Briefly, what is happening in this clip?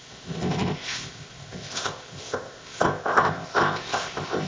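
Turned wooden sofa leg being screwed on by hand through the fabric skirt: an irregular run of rubbing, creaking and small knocks as the leg is turned and the upholstery fabric shifts against it.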